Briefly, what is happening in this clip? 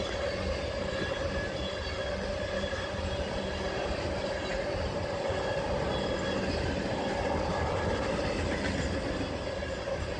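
Empty ethanol tank cars of a freight train rolling past at steady speed, wheels clicking over the rail joints, with a steady whine running under the rumble.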